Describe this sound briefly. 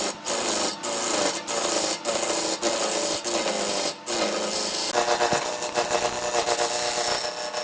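Turning tool cutting into a large segmented wood blank spinning on a wood lathe.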